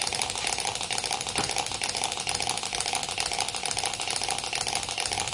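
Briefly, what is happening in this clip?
Six-cylinder rotary Gatling-style Stirling engine running slowly over a small alcohol flame. It gives a rapid, steady clatter of fine ticks as the metal ball bearings inside it roll and rattle.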